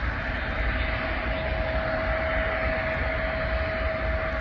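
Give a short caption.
Jet engines of airliners taxiing at low power: a steady rumble and hiss with a thin whine held on one note.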